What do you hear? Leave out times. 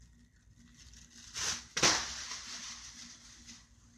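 Plastic shopping bag rustling as a ceiling fan running at its top speed whips it around.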